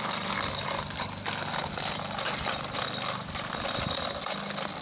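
Child's bicycle with plastic training wheels rolling over a concrete sidewalk, the wheels and frame rattling and clicking irregularly over a steady low hum.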